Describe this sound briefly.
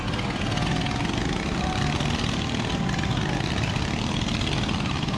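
Small go-kart engines running steadily, their pitch drifting up and down as they are throttled.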